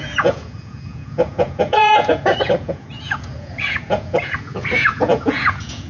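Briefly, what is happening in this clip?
Domestic chicken clucking and squawking as it is caught and lifted out of a bamboo cage.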